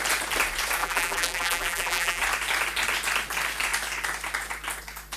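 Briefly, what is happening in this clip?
Audience applauding.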